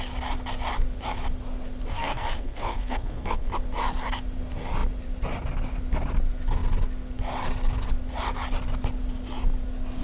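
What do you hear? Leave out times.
HB graphite pencil scratching on drawing paper.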